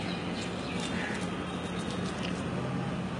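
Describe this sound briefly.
A few short, high-pitched squeaks and yelps from puppies play-fighting, over a steady low hum of street background noise.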